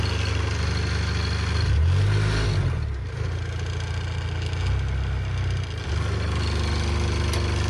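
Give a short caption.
A TUG MA50 baggage tow tractor's engine being started: a click.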